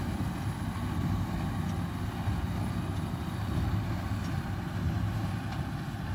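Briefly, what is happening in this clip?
Tractors pulling Krone big square balers through straw swaths: diesel engines running steadily under load together with the balers' machinery, a dense steady rumble.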